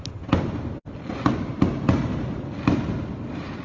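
Aerial fireworks bursting: five sharp bangs over about two and a half seconds.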